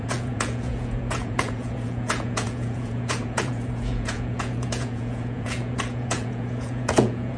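Tarot cards shuffled by hand: a run of light, sharp card clicks about two a second, often in pairs, with a couple of louder snaps near the end.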